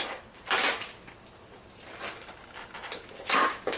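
Latex 260 modelling balloons rubbing and squeaking in the hands as a broken-off balloon end is tied into a knot. There are a few short squeaks with quiet between them, the loudest about three and a half seconds in.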